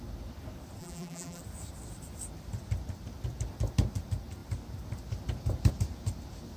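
Fingers patting and rubbing seasoning into a raw salmon fillet on a bamboo cutting board: a run of quick, irregular soft taps and rubs starts about halfway through, over a steady low rumble.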